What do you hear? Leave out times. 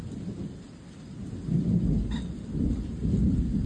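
Thunder rolling.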